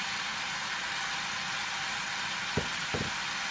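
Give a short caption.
Pork and bean sprouts sizzling in a frying pan as they are stir-fried, with a few sharp clacks of the spatula against the pan.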